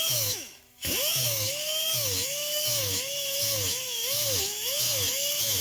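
Small rotary sanding disc grinding through a paint blister on a car's steel roof down to rust under fresh paint. Its whine dips and rises as it is pressed on and eased off. It spins down to a stop about half a second in, then spins back up a moment later.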